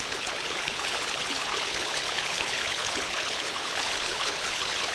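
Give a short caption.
Steady rushing of flowing stream water, an even hiss with no breaks or changes.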